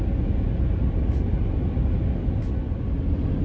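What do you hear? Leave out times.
Steady low road and engine rumble heard inside a car cruising at highway speed.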